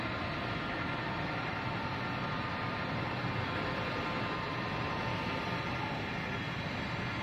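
ZRFT1300 high-speed slitting machine running, its paper web feeding over the rollers: a loud, steady, even machine noise with faint steady tones.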